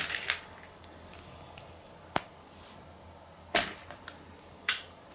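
K'nex plastic rod and connector clicking as the rod is pushed and snapped into the connector: a handful of small, sharp plastic clicks, the sharpest about two and a half seconds in, with light handling noise between them.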